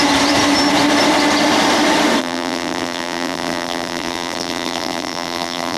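Electric multiple unit pulling away and receding, its running noise and a low steady hum fading as it goes, with small bird chirps over it.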